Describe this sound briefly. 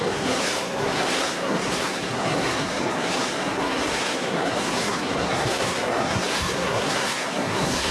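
Wind buffeting the camera microphone: a steady rushing noise with a heavy, shifting low rumble.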